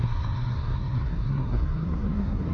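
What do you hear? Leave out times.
Heavy wind rush on the camera microphone while riding a Yamaha MT-09 SP. The bike's three-cylinder engine can be heard faintly under it, its note rising several times as it pulls through the gears.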